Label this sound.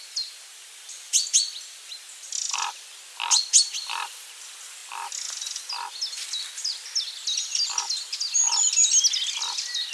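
animal calls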